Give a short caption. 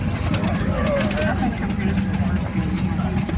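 Passengers talking in the cabin of a parked Boeing 737-800, over the aircraft's steady low hum.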